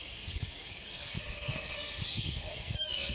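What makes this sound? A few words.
bird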